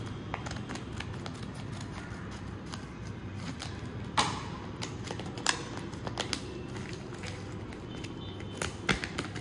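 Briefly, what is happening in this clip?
A trading card pack being opened by hand.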